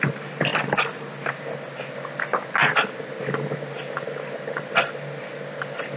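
Scattered small clicks and ticks close to the microphone over a steady low electrical hum, the loudest about two and a half seconds in.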